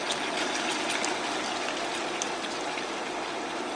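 Cod fillets frying in olive oil in a pan: a steady sizzle with scattered crackles and pops.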